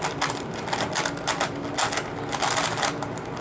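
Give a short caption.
Plastic 3x3 speed cube being turned fast by hand, its layers clicking and clattering in quick runs. Two short pauses, each broken by a few single louder knocks.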